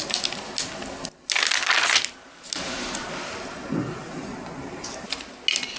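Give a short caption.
Baking paper crinkling and crackling in several short bursts as a metal press and a star-shaped metal cookie cutter are lifted from and pressed into soft dalgona candy.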